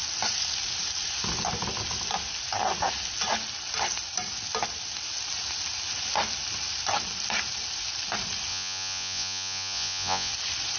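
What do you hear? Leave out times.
Diced onions sizzling in oil in a metal frying pan, with a steady frying hiss. A metal spoon stirs them, scraping and clinking against the pan at irregular intervals.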